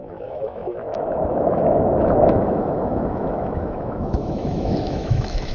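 Water sloshing and washing in a steady rushing wash, with a brighter hiss joining about four seconds in.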